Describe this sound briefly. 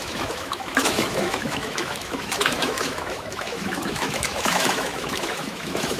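Small lake waves lapping against shoreline boulders: a steady wash of water with irregular little splashes and trickles among the rocks.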